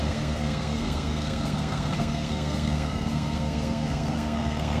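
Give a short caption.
Small two-stroke engines of motorized backpack sprayers running steadily while spraying insecticide mist.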